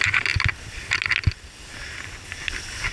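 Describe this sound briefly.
Skis scraping and clattering over firm, crusty snow through a run of turns, heard from a camera worn by the skier, with wind rumbling on the microphone.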